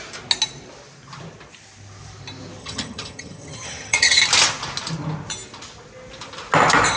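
A spoon clinking twice against a glass bowl just under half a second in, then aluminium foil crinkling in two longer bursts as a fish is handled on it, the louder one near the end.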